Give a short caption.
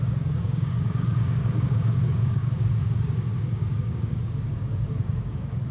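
Steady outdoor background noise.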